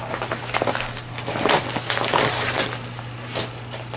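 Packaging crinkling and rustling as purchased stitching supplies are handled close to the microphone, with sharper crackles about one and a half seconds in and again near three seconds, over a steady low hum.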